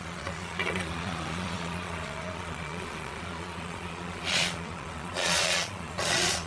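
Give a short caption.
Chicken pieces simmering in soy-sauce gravy in a frying pan, a steady sizzle over a low hum.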